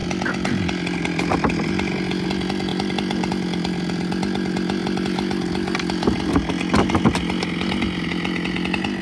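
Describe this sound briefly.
Large-displacement Husqvarna chainsaw engine idling steadily.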